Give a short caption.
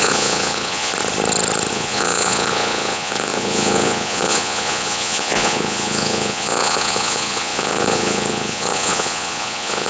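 Domestic cat purring softly while its chin and cheeks are stroked.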